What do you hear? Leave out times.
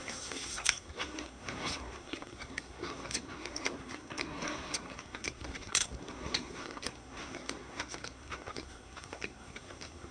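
Close-miked chewing of a mouthful of tortilla wrap, mouth closed, with many irregular sharp clicks and a few louder ones.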